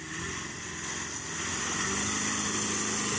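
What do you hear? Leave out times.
Heavy truck engines running through several short scenes.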